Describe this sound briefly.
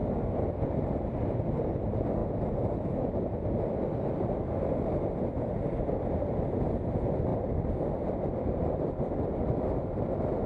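Motorcycle under way, heard from a camera mounted on the bike: a steady, loud rumble of engine, wind and road noise.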